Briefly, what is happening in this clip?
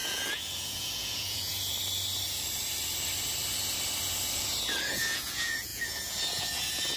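Compressed air hissing loudly with a high whistle as it is blown through a Toyota hybrid's engine and hybrid-system coolant hoses to purge the remaining coolant.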